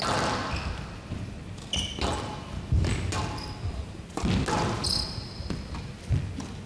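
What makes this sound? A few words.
squash ball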